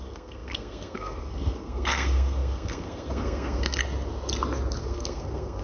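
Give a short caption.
A person chewing and eating close to the microphone: wet mouth smacks and many short clicks over a low rumble.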